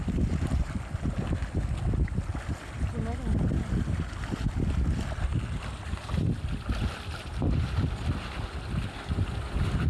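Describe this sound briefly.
Wind buffeting the microphone in uneven gusts.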